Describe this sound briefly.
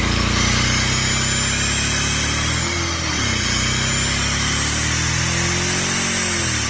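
A Powerhorse 2000-watt inverter generator's engine runs steadily.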